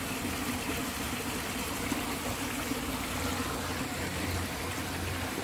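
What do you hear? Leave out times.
Water running steadily along a narrow concrete drainage channel.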